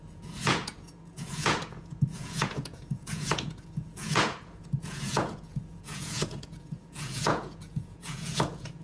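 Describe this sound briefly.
Chef's knife slicing a peeled raw potato into thin rounds on a cutting board.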